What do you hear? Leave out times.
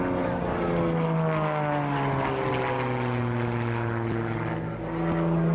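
Extra 300S aerobatic plane's piston engine and propeller running at power during aerobatic manoeuvres, its pitch sliding down, back up and down again as the plane climbs, turns and passes.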